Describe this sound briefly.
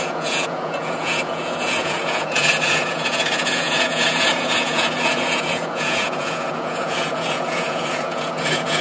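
Wood lathe spinning a wooden stair baluster while a hand-held turning chisel cuts along it: a steady rough scraping of the cut, over a low steady hum.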